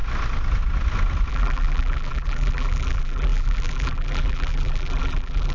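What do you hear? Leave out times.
Diesel farm tractor engines running steadily under load while pulling ploughs through the soil.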